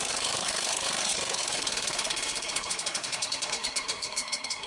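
Film projector after the film runs out: the loose tail of film flapping against the spinning reel, a rapid even clicking that slows steadily and fades.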